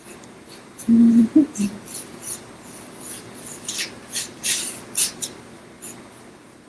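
Small paintbrush stroking paint onto a paper plate: a run of soft, short brushing scrapes. About half a second in there is a brief low hum from a voice, which is the loudest sound.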